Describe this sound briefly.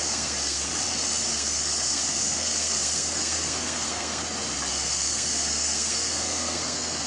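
Pindad Excava 200 excavator's Deutz BF06M2012C six-cylinder turbo diesel engine running steadily while the machine works, with a high hiss that swells and fades above the engine note.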